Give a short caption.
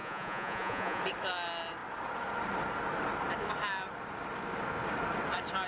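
Steady road and engine noise inside a moving car's cabin, with voices talking over it at intervals.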